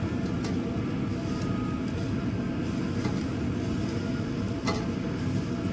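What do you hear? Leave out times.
Slices of beef tongue sizzling on the wire mesh of a charcoal yakiniku grill, over a steady low rushing noise. Metal tongs click lightly against the mesh several times as the slices are turned.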